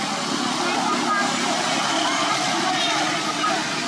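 Indistinct voices talking in the background over a steady low rumble.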